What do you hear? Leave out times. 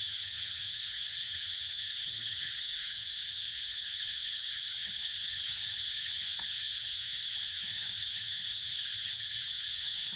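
A steady, high-pitched insect chorus that does not change, with faint scattered small ticks beneath it.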